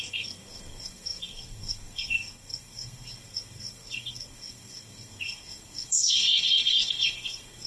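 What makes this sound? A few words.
birds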